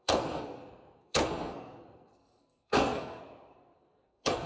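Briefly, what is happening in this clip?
Semi-automatic shots from an FN 15 AR-style rifle: about thirteen at an uneven pace, some in quick pairs.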